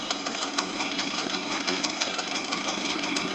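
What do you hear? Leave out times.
Suzuki RV90's small two-stroke single-cylinder engine idling steadily, its firing pulses even and unchanging.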